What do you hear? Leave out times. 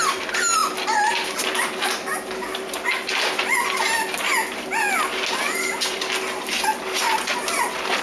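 Six-week-old Cavalier King Charles Spaniel puppies giving many short, high, overlapping whines and squeaks, with scattered clicks and scratches.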